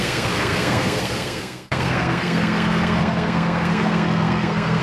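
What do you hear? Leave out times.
Onboard sound of a Ducati Panigale's L-twin engine at speed, buried under heavy wind rush on the microphone, with the engine holding a steady note.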